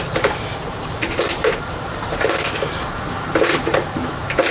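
Hand ratchet wrench clicking in short bursts about once a second, one swing after another, as a bolt on a lawn mower engine is turned by hand.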